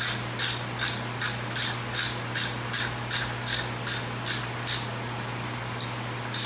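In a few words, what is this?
ratchet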